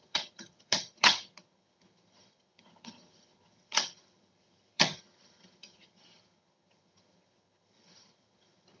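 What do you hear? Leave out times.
Snap-fit clips of an Amazon Kindle's front cover clicking and snapping as it is pried off by hand: irregular sharp clicks with a few louder snaps.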